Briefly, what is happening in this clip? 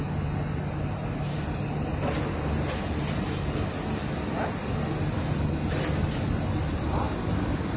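Bedding production machinery running steadily: a dense, even hum of motors and air-handling fans with a thin high whine. A few short sharp clicks or knocks are scattered through it.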